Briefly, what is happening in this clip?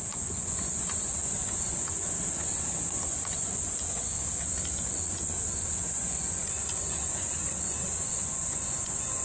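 Steady high drone of insects over the low rumble of an approaching Strasburg Rail Road steam train.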